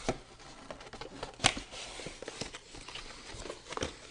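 Cardboard model-kit box and its inner sleeve being handled and closed: light taps and rustles of card, with one sharp click a little under two seconds in.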